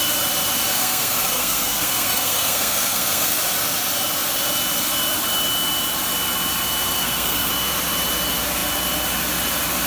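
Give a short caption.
High-speed vortex plastic pulverizer running under load as plastic granules are fed in and ground to powder: a loud, even roar with a low hum and a thin high whine that drops out now and then.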